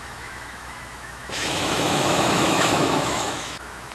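A person blowing hard onto smouldering embers in a fire pit to revive them and light fresh kindling. A long, breathy blow starts about one and a half seconds in and runs for about two seconds, then breaks off briefly just before the next blow.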